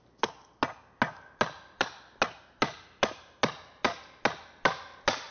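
Hand axe hewing a green birch blank stood on a chopping block: a steady run of sharp chops, about two and a half a second, after a short pause near the start. The axe is trimming away excess wood where the split ran out to the side at a knot, to bring the piece down to a flat blank.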